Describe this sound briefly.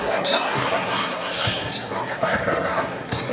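Live basketball game sounds in a gymnasium: voices of players and crowd calling out and a ball bouncing on the hardwood floor.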